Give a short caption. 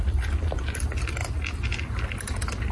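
Several cats and kittens crunching dry kibble: many quick, irregular crunches and clicks of chewing, over a low steady rumble.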